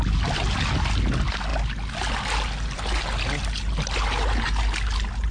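Shallow water splashing and sloshing irregularly as hands and legs work through a flooded rice field, over a steady low rumble.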